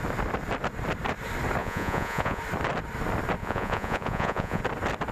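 Heavy wind buffeting on the microphone from a moving vehicle, with steady road and engine noise underneath.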